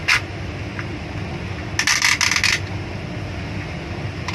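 Plastic car phone holder being handled, its gripping arms pulled open with clicking. There is a single click just after the start, a quick rattling run of clicks about two seconds in, the loudest part, and a few more clicks near the end.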